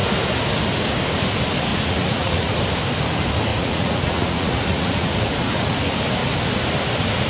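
Floodwater rushing: muddy runoff from heavy rain pouring down a hillside and flowing across a road, a steady rushing noise.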